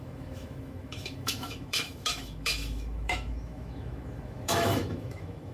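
Metal couscoussier steamer basket knocking against a ceramic serving plate as steamed vermicelli is tipped out and worked loose: a run of sharp clinks, then a louder clatter about four and a half seconds in.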